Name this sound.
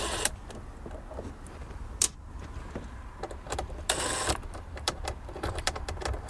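cordless drill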